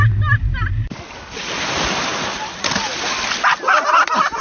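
Shallow sea water and surf hissing at the shoreline, with one sharp click and a voice near the end. Before that, for about a second, wind rumbles on the microphone under a voice.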